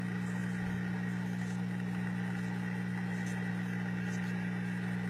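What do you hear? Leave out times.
Electric pump of an aquaponics fish tank humming steadily at a low pitch, with no change in speed or level.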